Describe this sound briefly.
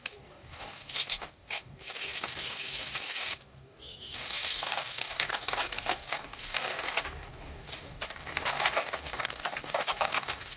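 Dry sand clumps crunched and crumbled by hand, a run of separate sharp crackles.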